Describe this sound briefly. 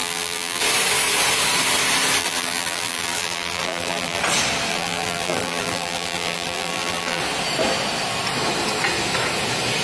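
Workshop machinery sounds.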